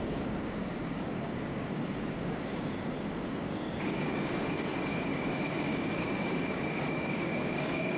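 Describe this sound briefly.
Moscow Metro 81-760 subway train running loud and steady beside the platform.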